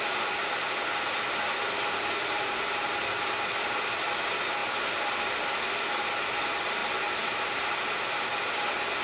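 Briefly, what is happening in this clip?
Harrison 21x60 centre lathe starting up.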